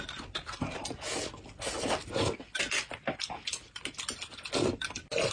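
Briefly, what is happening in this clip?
Spoons clinking and scraping irregularly against glass cups and dishes, with sipping and chewing as two people eat a thin corn soup and flatbread sandwiches.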